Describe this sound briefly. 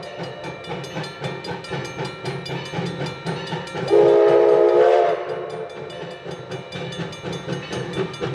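Narrow-gauge steam locomotive Alaska Railroad No. 152 chugging out of its station, its steam whistle blowing three blasts: a long one, a short one.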